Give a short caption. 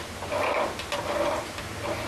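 Light mechanical clicks and rustling as the handwheel of a small plastic desktop sewing machine is turned by hand with the thread held.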